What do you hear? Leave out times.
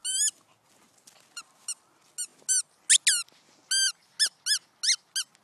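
A squeaky dog toy squeaking over and over in quick, irregular runs as the whippet pup plays with it. Each squeak is short and high-pitched.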